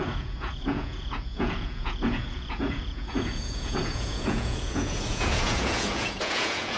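Toy steam locomotive running on plastic track with a rhythmic clatter, two to three clicks a second, then a louder burst of noise about five and a half seconds in.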